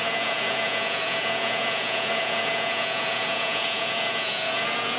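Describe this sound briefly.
Hand-held power drill boring through a jig's drill bushing into an aluminium Harley-Davidson Twin Cam cylinder head to make the hole for a manual compression release.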